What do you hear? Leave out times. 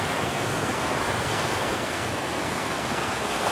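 Strong ocean surf at high tide: waves breaking in a continuous wash.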